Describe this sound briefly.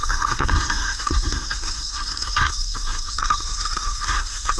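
Timber rattlesnake rattling its tail.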